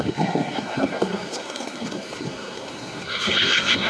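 Cross-country eventing horse galloping on turf, its hoofbeats sounding, with a horse whinnying loudly in a wavering call near the end.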